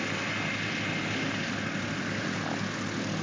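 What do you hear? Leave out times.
Douglas DC-3's two radial piston engines running steadily on the ground after start-up, propellers turning.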